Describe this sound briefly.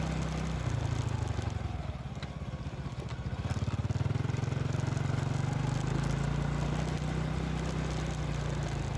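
Small motorcycle engine running while ridden along a rough dirt track. Its note rises and falls as the throttle opens and closes.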